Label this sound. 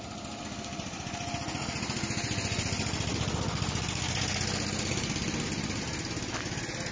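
engine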